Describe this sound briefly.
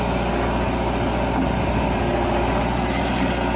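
JCB 3DX backhoe loader's diesel engine running steadily as it digs and loads soil, a loud deep drone.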